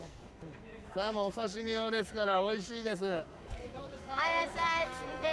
Soundscapes > Urban
Ueno fishmarket (Tokyo)
Recorded in Ueno Fishmarket Tokyo 2015. With recorder Sony PCM D50 <3.
ambience, ambient, field-recording, fishmarket, japan, lively, market, people, taiko, tokyo, ueno